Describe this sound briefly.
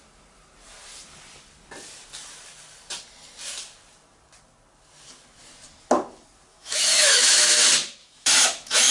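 Cordless drill-driver driving screws into plywood in several short, loud runs.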